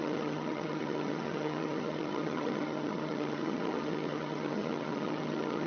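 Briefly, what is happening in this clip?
Electric kettle heating water: a steady rushing hum that starts abruptly as it switches on and runs on without a break.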